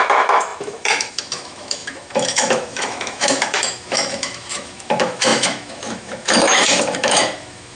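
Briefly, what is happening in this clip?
Hole saw in a drill press cutting through 10-gauge steel plate.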